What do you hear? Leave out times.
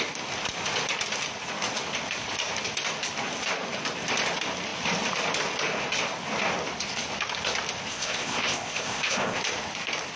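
Heavy rain mixed with hail pelting a wet paved street: a dense, steady patter of many small sharp impacts.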